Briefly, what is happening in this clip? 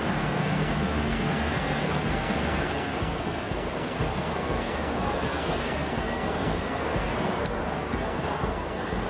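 KiHa 85 series diesel limited express train pulling out, its diesel engines running as the cars pass close by, with the steady noise of wheels on rail.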